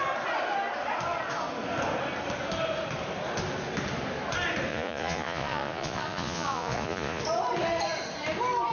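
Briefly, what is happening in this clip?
Basketball bouncing on a hardwood gym floor, with players' voices and shouts echoing in a large hall.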